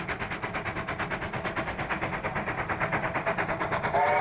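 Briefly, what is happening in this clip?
Durango & Silverton narrow-gauge steam locomotive #493, a K-37 Mikado, working toward the listener, its running sound growing steadily louder.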